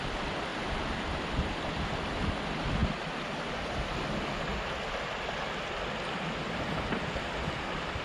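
Shallow mountain stream running over rocks, a steady rush, with wind buffeting the microphone in low, uneven rumbles.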